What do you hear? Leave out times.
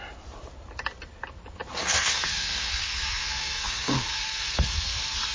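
Compressed air from an air compressor hose hissing into a tractor tire through the valve stem.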